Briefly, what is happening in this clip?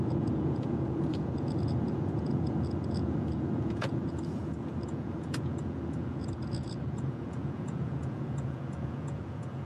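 A car driving on a road: steady tyre and engine noise.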